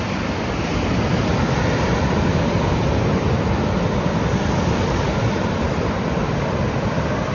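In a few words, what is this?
ocean surf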